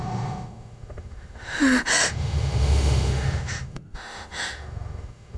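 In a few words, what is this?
woman gasping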